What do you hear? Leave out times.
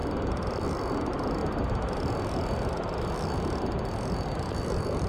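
Steady wind rumbling on the microphone, with water washing along a kayak's hull.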